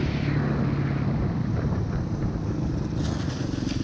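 Dirt bike engine running under a helmet camera; its note drops a little about a second in, and from about three seconds in it settles into an even, pulsing lower-revving note as the rider eases off.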